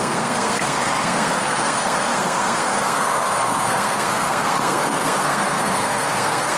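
Steady outdoor hiss of insects calling in the summer air around a pond, without a clear pulse or any distinct event.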